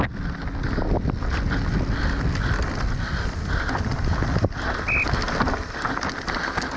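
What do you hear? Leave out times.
Mountain bike descending a rough trail at speed: tyres rolling over dirt and rock, with frequent clatter and knocks from the bike, under steady wind rushing over the camera's microphone.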